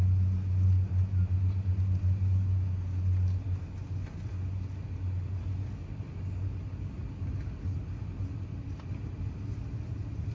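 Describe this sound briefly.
Low, steady rumble of an Airbus A380 on the ground, heard from inside the passenger cabin.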